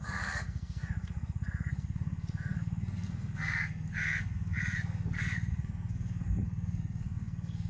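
A bird calling in short calls: a few faint ones, then a run of four louder calls about half a second apart. Under it a steady low engine sound runs throughout.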